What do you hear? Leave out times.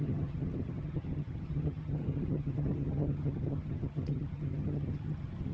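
Steady, loud low rumble of air buffeting the microphone.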